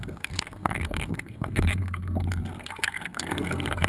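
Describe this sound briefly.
Water sloshing and splashing against a camera housing held at the sea surface, in irregular rushes.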